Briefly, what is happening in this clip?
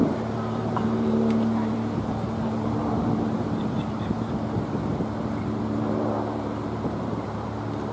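An engine running steadily at a constant pitch, with a few short knocks.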